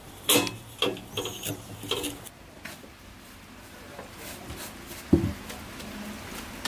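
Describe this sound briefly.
Hands working soft bread dough at a table, with a glass bowl knocking on the tabletop: scattered clicks and knocks.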